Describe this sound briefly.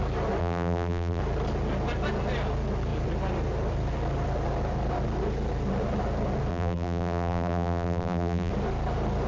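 Drain-cleaning machine running steadily while its line is fed down a clogged drain pipe: a continuous, loud, even motor sound that does not change.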